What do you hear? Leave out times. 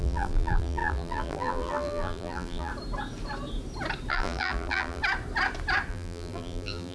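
A flock of chickens and guinea fowl calling in runs of quick repeated clucks and cackles.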